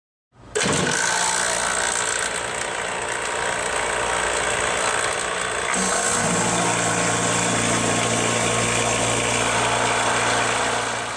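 Yellow Jacket HVAC vacuum pump running with a steady motor drone, starting about half a second in. About halfway through there is a short hiss as the pump's intake valve is opened, after which its low note grows stronger.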